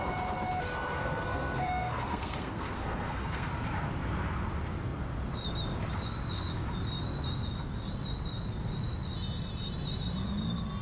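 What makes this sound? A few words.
crossing alarm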